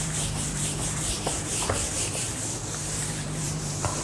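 Whiteboard duster wiped back and forth across a whiteboard, a steady rubbing hiss as the marker writing is cleaned off.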